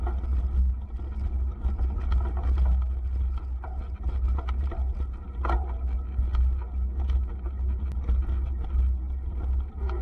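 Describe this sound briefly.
Wind buffeting and rumble on a mountain bike camera's microphone while riding at speed, with frequent short rattles and knocks from the bike going over bumps on a dirt trail.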